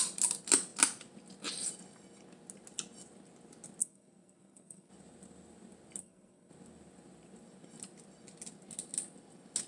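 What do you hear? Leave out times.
Blue crab shell cracking and snapping as it is picked apart by hand at the mouth.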